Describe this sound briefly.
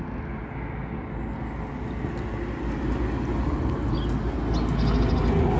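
A motor vehicle approaching.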